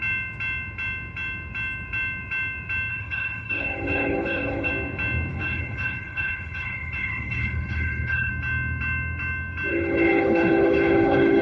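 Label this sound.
crossing bell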